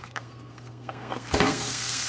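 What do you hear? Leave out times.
A block of raw ground turkey meeting a hot skillet.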